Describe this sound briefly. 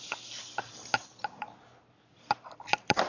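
Tarot cards and a hand being moved on a tabletop.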